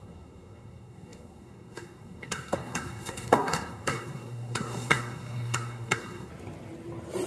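Hands mixing rice with curry on stainless steel plates: soft wet squishing with a run of sharp clicks and clinks against the metal, starting about two and a half seconds in, the loudest a ringing clink about a second later.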